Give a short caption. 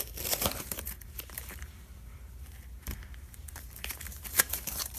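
Packing tape on a cardboard shipping box being slit with a folding knife and torn apart, with scattered small crackles and scrapes.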